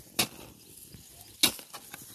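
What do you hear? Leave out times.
Hand hoe chopping into soil and manure in a planting hole, mixing them.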